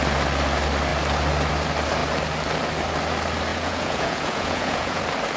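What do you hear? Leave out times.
Steady rain falling, an even hiss with fine drop ticks.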